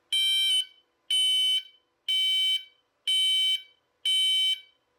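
Gent fire alarm sounder sounding a loud pulsed tone, about one beep a second, each beep lasting about half a second, set off from the control panel's device test.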